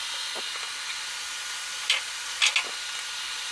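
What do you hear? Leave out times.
Scattered short scrapes and clicks, about ten of them, of 80-grit anti-slip traction tape being pressed and rolled down onto checker-plate steel, over a steady thin hiss.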